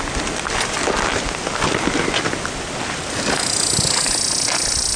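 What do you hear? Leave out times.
Footsteps crunching on loose rocky gravel, irregular and unhurried.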